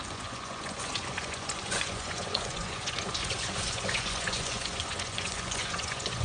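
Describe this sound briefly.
Breaded chicken pockets deep-frying in hot oil: a steady, faint sizzle with scattered crackles.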